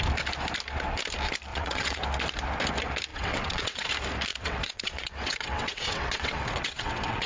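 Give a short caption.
Plastic fax machine being crushed under leather riding boots: a rapid, irregular run of cracking, snapping and crunching as the casing and inner parts break, over a steady low hum.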